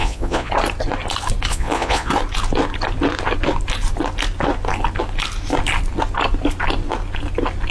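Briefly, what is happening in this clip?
Close-miked crunching and chewing of sauce-coated fried chicken: the crisp breading gives a dense, continuous run of sharp crackles between bites.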